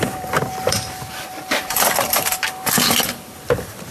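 Irregular plastic clicks and taps as a power-window switch panel is handled and set into a truck's door-panel armrest.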